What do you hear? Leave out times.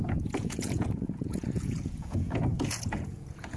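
A small plastic rowing boat being rowed, with a few sharp knocks from the oars and hull as the strokes go, over a low rumble of wind on the microphone.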